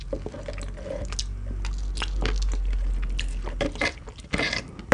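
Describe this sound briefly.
Close-miked eating sounds: wet chewing and crunching with occasional clinks of dishes or cutlery, over a low hum.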